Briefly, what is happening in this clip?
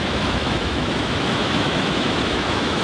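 Ocean surf breaking and washing over a rocky shore as a steady rush.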